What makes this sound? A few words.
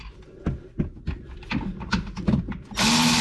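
power tool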